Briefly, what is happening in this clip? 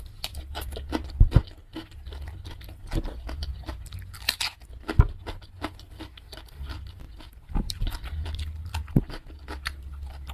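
Close-miked crunching and chewing of raw cucumber, with many sharp, irregular crunches of biting and chewing over a steady low hum.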